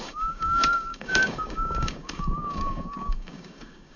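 A string of whistled notes held at a few steady pitches, the longest lasting about a second, with faint clicks of handling in between.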